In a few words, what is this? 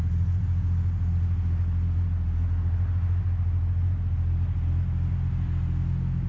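car engine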